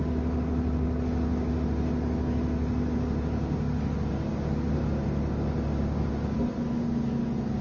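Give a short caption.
Inside a city bus as it drives along: the engine and drivetrain give a steady hum with several held tones, over road noise.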